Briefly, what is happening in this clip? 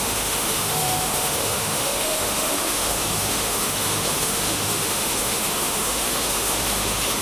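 Steady rainforest rain falling, an even hiss throughout.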